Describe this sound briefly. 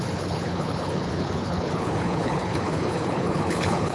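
Steady running noise of a steel wire-drawing line, with machinery rumbling evenly as the wire feeds through the guide pulleys.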